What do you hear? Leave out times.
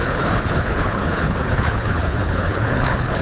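Steady wind rush on the small onboard camera microphone of a radio-controlled plane in low, fast flight.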